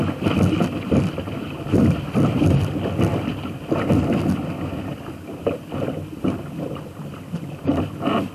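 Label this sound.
boat hull water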